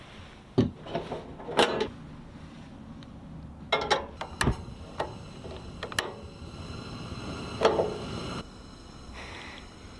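Gear being handled on a small sailboat: scattered knocks, clunks and sharp clicks, a few close together about four seconds in, over a faint steady hiss that grows a little louder near the end.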